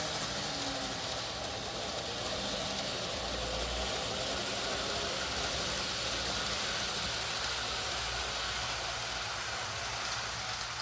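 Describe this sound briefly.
TOMIX N-gauge model train running on its track under automatic control: a steady rushing of wheels and motor that swells as it runs.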